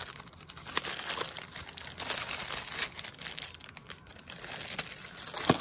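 Plastic zip-top bags crinkling and rustling as a hand rummages through them, with irregular crackles throughout and one sharp click about five and a half seconds in.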